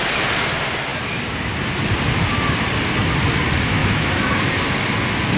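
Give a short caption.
Heavy rain pouring steadily onto concrete rooftops, a constant hiss.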